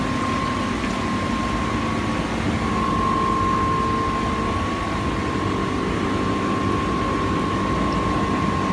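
Steady machinery hum and hiss of a coral farm's tank pumps and circulating water, with a constant whine running through it.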